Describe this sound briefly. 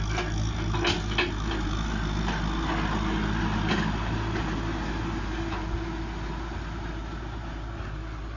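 Diesel tractor engine running steadily under load while pulling a disc plough through dry, cloddy ground.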